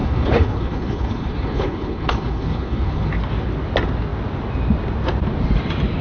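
A handful of sharp clicks and clunks from a scooter's seat, latch and helmet being handled, about a second or two apart, over a steady low rumble of street noise. The scooter's engine is not running.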